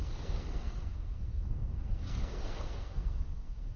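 Wind buffeting an action camera's microphone in a steady low rumble, with small waves washing on the shore underneath; the wash swells twice.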